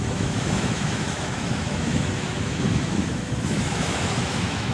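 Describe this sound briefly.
Wind buffeting the microphone in a steady low rumble, with small lake waves washing onto a pebble shore in swells of hiss.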